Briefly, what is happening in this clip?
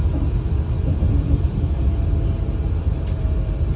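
Inside the carriage of a Class 350 Desiro electric multiple unit on the move: a steady low rumble from the train running, with faint whines that fall slowly in pitch.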